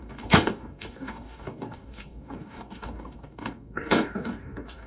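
Box cutter scraping and slicing along the taped seam of a cardboard shipping box, a run of small scratchy clicks with a sharp snap about half a second in. A louder crackle of cardboard comes about four seconds in as the box top is worked open.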